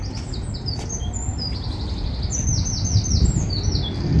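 A songbird singing a quick string of high, down-slurred notes that ends in a short flourish, over a steady low rumble.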